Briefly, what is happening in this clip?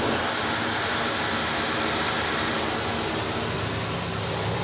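Claas Jaguar 840 forage harvester's diesel engine, heard from the cab: a few light clicks and knocks.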